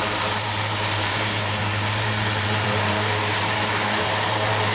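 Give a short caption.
Aerospatiale AS332L1 Super Puma helicopter running on the ground with its main rotor turning, its twin Turbomeca Makila turboshafts powering it. A steady low rotor drone lies under a high, thin turbine whine.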